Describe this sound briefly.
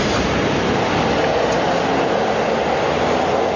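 Busy city street traffic: a steady, dense noise of passing cars.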